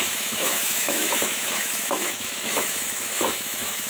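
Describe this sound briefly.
Chopped onions, tomatoes and green chillies sizzling in oil in a nonstick pan while a spatula stirs them, scraping and clicking against the pan.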